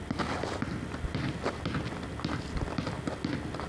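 Sharp taps at a steady pace, about two a second.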